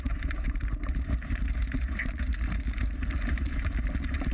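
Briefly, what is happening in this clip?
Wind buffeting a mountain bike's onboard camera microphone on a fast singletrack descent, a steady loud rush with a low rumble and scattered rattles and knocks from the rough trail.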